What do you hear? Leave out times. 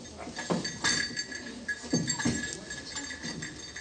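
Scattered knocks and clinks of objects being handled.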